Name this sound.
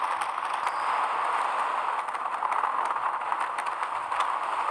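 train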